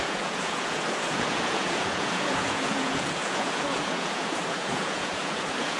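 Steady rush of a fast-flowing river in full flood.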